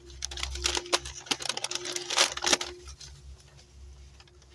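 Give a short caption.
Green paper wrapping being torn and crinkled open by hand: several bursts of rustling and tearing with small clicks between them.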